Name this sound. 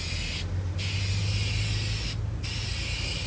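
spray paint can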